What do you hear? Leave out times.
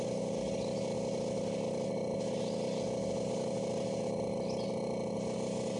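Air compressor running with a steady hum, feeding a gravity-feed spray gun whose faint hiss drops out briefly a few times.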